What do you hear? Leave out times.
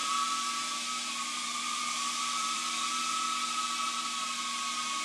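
Tiny whoop micro quadcopter flying: a steady high-pitched whine from its small motors and propellers.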